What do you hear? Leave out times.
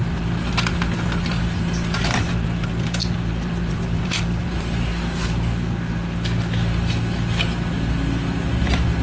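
Scattered clicks and taps of a screwdriver and metal parts being handled on a window air conditioner's sheet-metal control bracket.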